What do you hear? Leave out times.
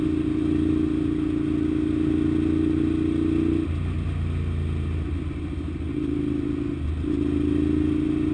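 Ducati 795's air-cooled L-twin engine running under way at a steady note, heard from the bike itself.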